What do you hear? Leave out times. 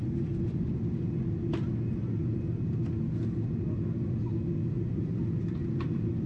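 Steady jet cabin noise inside a Boeing 777-300ER.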